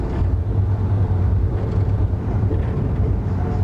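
Steady low rumble of a moving passenger train heard from inside the coach: wheels running on the rails with constant running noise.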